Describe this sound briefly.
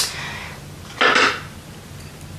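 Sharp clicks of a small plastic cosmetic jar and its lid being handled: one click.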